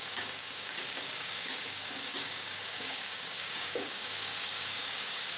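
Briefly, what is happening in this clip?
Beef and Chinese celery stir-frying with garlic in a nonstick pan: a steady sizzle, with scattered clicks and scrapes as a spoon turns the food.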